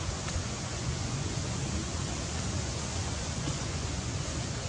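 Steady outdoor background noise: an even hiss with a low, fluttering rumble underneath and no distinct event.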